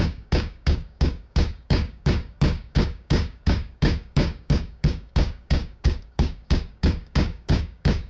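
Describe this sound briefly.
A fist pounding chicken thighs flat through a plastic zip-top bag on a plastic cutting board.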